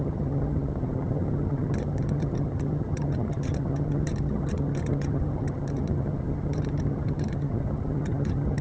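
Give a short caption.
Steady wind rush over the onboard camera microphone of a Slow Stick RC plane gliding with its motor off, with light crackling ticks scattered through.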